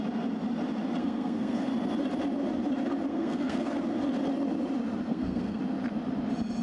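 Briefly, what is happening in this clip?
Škoda 15T ForCity tram running along street track.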